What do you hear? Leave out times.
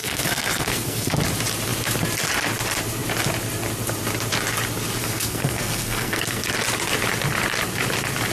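Steady hiss from a lit gas stove burner heating a pot.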